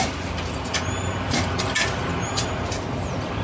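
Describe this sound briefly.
Long-handled digging tool stabbing down into the soil of a mulched bed.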